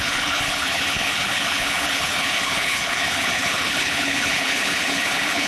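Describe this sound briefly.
Band sawmill running with a steady whir and hiss.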